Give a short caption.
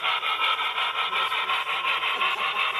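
Cars of a model freight train rolling past close by, their metal wheels on the rails making a steady rasping roll.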